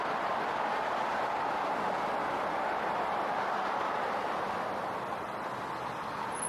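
Road traffic noise: a steady wash of passing-vehicle sound that eases off gradually over the last few seconds.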